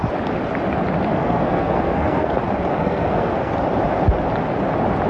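Downpour of rain, a steady hiss with scattered faint ticks, and a single knock a little after three and a half seconds in.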